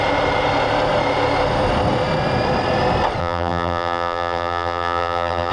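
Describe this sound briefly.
Motorcycle engine running under way, its note rising slowly.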